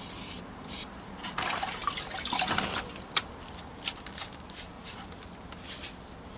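Damp sponge rubbed over fresh mortar joints and stone faces to wipe off excess mortar. Two stronger wet rubbing strokes about one and a half seconds in, then lighter rubbing with a few small clicks.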